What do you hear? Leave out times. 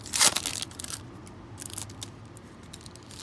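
Foil wrapper of a trading card pack being torn open.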